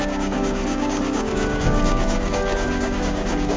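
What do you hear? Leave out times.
A knife blade scraping quickly and repeatedly down the bark of a tree trunk, bark flakes rasping off, in a quick, even rhythm of strokes.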